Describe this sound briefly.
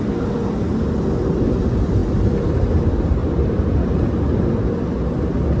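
Automatic tunnel car wash heard from inside the car: water spray and spinning cloth brushes washing over the body and glass, over a steady low rumble and hum of the wash machinery.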